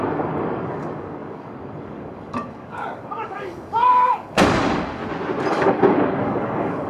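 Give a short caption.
Ceremonial artillery firing a gun salute.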